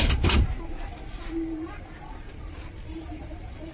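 Crickets chirring steadily, with three quick knocks in the first half-second.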